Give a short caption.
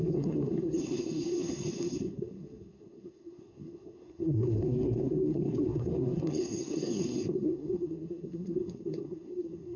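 Diver breathing through a scuba regulator underwater: a short hiss on each inhale.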